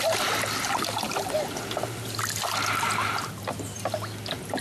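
Water sloshing and splashing in a small inflatable wading pool as a toddler moves about in it, fading out from a splash, with a brief louder slosh a little past halfway and scattered drips and small splashes near the end.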